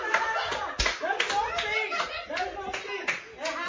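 Several irregular hand claps, the loudest about a second in, over excited voices and laughter.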